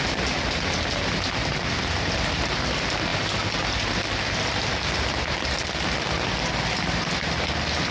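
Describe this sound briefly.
Steady rain: an even hiss made up of countless small drop hits.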